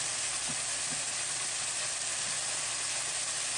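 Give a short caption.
Beef liver chunks sizzling steadily in hot oil in a frying pan while a wooden spoon stirs them, knocking against the pan now and then.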